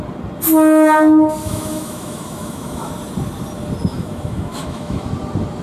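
Nagano Electric Railway 3500-series electric train sounding its horn once, about a second in, a short blast with a brief break in the middle, followed by a hiss. A low rumble then builds as the train starts to move off.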